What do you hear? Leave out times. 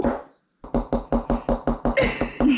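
Small wooden mallet tapping a plastic chisel into a plaster dig-kit block.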